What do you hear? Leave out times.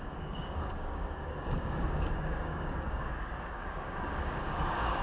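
Interior sound of a car driving in city traffic.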